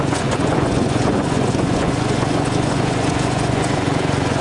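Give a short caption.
ATV engine running steadily under way along a dirt trail, heard close up from the front rack.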